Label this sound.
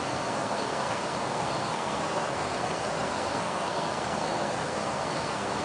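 cricket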